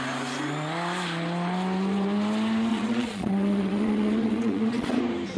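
Racing VW Polo's engine accelerating hard under full load, its pitch climbing for about four seconds, then holding steady at high revs after a short break.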